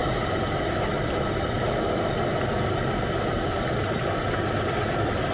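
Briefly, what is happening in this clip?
A motor running steadily, with a constant high whine over an even noise.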